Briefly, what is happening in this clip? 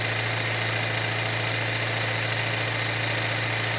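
Electric sewing machine stitching fast and steadily during free-motion embroidery on hooped fabric.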